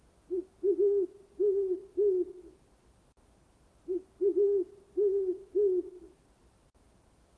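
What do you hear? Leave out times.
Owl hooting.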